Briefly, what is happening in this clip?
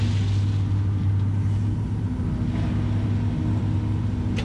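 Caterpillar excavator's diesel engine running steadily at working speed, heard from inside the cab, with a hydraulic whine that comes and goes as the boom and bucket move.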